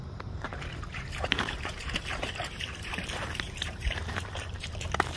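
River water trickling and lapping over stones at the shore, with many small clicks and splashes.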